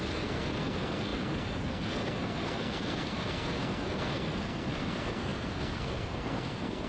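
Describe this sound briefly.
Steady rumble of road and wind noise from a car driving on a motorway, even and unbroken throughout.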